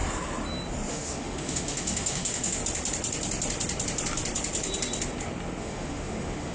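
A rapid, even run of ratchet-like clicks, about ten a second, starting about one and a half seconds in and lasting some three and a half seconds.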